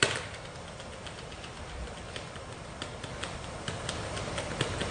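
Irregular small clicks and crackles: one sharper click just after the start, then scattered light ticks that come more often toward the end.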